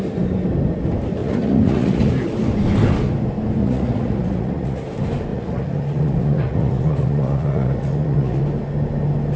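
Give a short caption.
Motor vehicle engine running over steady road noise, its pitch rising and falling several times as it speeds up and slows down.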